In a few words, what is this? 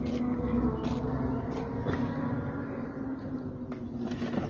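bird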